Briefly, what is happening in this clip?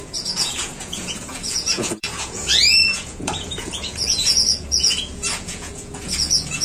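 Caged canaries chirping in short rising and falling whistled notes and brief quick trills.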